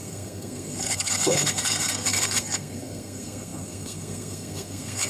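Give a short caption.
DJI Phantom 3 camera gimbal's brushless motors buzzing with a high-pitched whine as the gimbal turns the camera in its power-up self-calibration, in two bursts.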